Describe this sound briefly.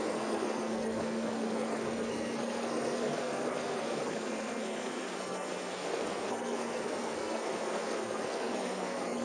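Rush of wind on the microphone at expressway speed, with a Honda NC700's 670 cc parallel-twin engine running underneath. The engine's pitch holds steady.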